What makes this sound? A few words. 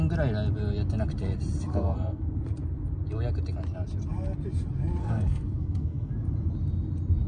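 car interior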